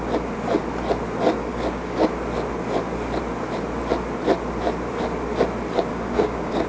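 Slicker brush flicking through an English Angora rabbit's long wool in short, quick rasping strokes, about three a second, over a steady low hum.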